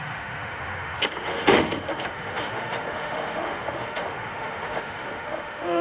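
Kawasaki Mule utility vehicle's engine idling steadily, starting abruptly just after the start, with a sharp metallic clank about one and a half seconds in.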